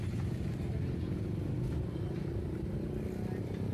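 Small motorcycle engines running and passing along a street, over a steady low rumble of traffic.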